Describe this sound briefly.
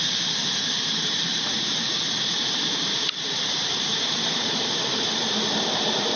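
Steady, high-pitched drone of an insect chorus.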